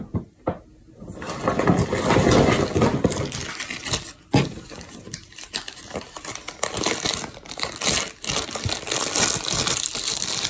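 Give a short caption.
Slime being squeezed and worked by hand, giving a steady crackling and squishing with many small pops, mixed with the rustle of the phone being handled.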